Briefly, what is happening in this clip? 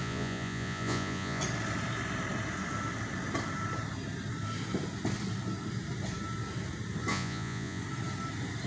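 Backup alarm of a heavy tie-hauling flatbed truck, beeping in an even rhythm as the loaded truck reverses, over its engine running.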